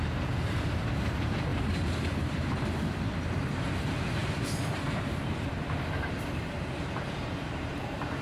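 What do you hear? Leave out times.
Double-stack intermodal freight train rolling past: steady, loud noise of steel wheels on the rails.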